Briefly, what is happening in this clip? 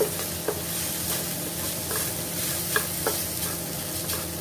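Cooked rice sizzling in ghee in a non-stick frying pan while a wooden spatula stirs and turns it, with many soft scraping clicks.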